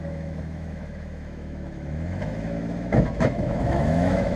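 Jeep Wrangler's engine running low and steady as it crawls over rock, then revving up in rising pulls from about two seconds in. Two sharp knocks come just after three seconds.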